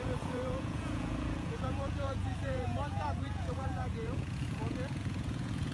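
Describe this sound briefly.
Several motorcycle engines running steadily as a group rides along, with people's voices talking and calling over the engine noise.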